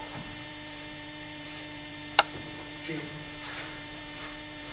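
Steady low electrical hum, with a single sharp click about two and a half seconds in.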